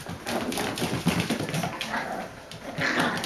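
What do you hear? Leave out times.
Bichon Frisé puppies barking and vocalizing at play, in several short bouts, with frequent sharp clicks throughout.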